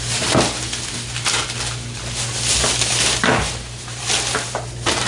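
Kitchenware being handled on a counter: scattered knocks and clatter, the two loudest about half a second in and about three seconds in, over a steady low hum.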